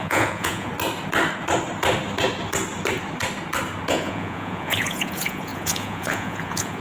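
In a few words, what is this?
batter mixing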